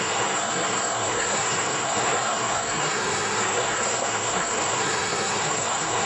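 Steady chorus of rainforest insects, a constant high-pitched whine over an even hiss.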